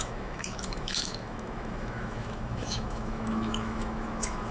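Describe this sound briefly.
A person chewing and biting into a McDonald's chicken Prosperity Burger, with many small wet mouth clicks and smacks.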